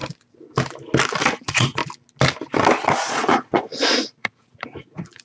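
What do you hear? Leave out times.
Foil card packs crinkling and rustling as they are lifted out of the box by the handful and set down in stacks on a wooden table, with irregular crackles and soft taps.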